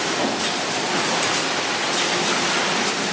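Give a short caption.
Steady, loud industrial machinery noise from a robotic bag palletizing line and its conveyors running, with light clattering now and then.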